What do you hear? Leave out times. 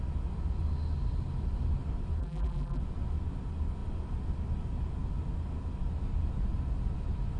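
Cabin noise inside a JR East E6 series shinkansen car cruising at about 300 km/h: a steady low rumble with a faint steady tone above it.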